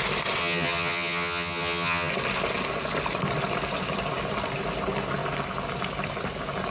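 Boiling water poured from an electric kettle into a wok of pan-fried crucian carp, bubbling and crackling as it hits the hot oil, faint and slowly dying down. This is the start of a crucian carp soup: boiling water is used so the broth comes out richer.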